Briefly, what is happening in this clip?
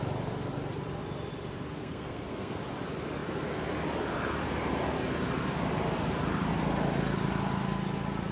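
Road traffic going by.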